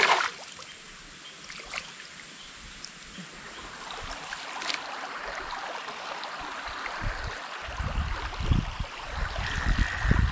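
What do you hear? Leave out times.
Creek water trickling and flowing.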